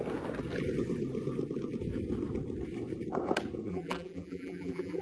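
Skateboard wheels rolling over paving stones with a steady rumble, then a few sharp clacks of the board being popped and landed on a flip trick a little past halfway.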